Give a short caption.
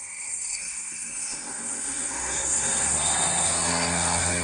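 Logo 500 electric RC helicopter spooling up on the ground.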